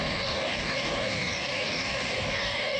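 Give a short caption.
LNER intercity passenger train running through the station at speed.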